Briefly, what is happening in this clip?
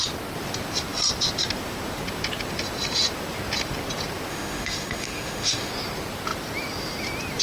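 Small scissors snipping and scraping at the leathery shell of a full-term blue tegu egg, cut open to help a hatchling that has not come out on its own: scattered sharp clicks and short scratchy crackles, with a few faint high chirps between them.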